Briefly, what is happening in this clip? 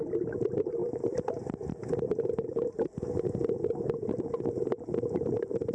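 Underwater noise picked up by a submerged camera: a steady, muffled low rushing of water with many small clicks and knocks scattered through it.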